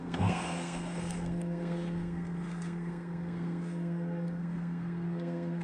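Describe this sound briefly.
Steady, even hum of a boat motor running at constant speed.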